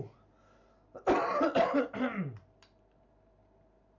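A man clearing his throat with a rough cough, a loud burst of about a second and a half starting about a second in.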